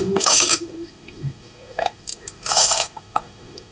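Metal spoon scooping cooked peas in gravy from a steel bowl and spooning them onto a plate of papdi: faint scrapes and clicks, with two longer scraping sounds, one just after the start and one about three seconds in.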